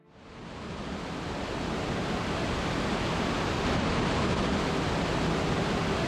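Waterfall rushing over rocks: a steady noise of falling water that fades in over the first second and then holds.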